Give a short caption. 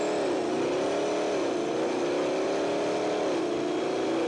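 Associated ESS-One sound unit in an RC truck playing a simulated engine sound through its speaker, revving up and down with the throttle.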